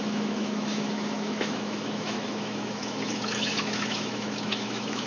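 Warm water being poured into a small frying pan of oil-toasted rice: a faint watery trickle with a few small clicks, the step that starts the rice simmering. A steady low hum runs underneath.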